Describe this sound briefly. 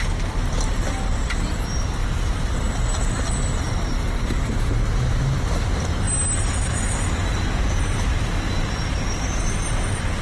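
Road traffic of cars and trucks running beside a pedestrian walkway: a steady low rumble.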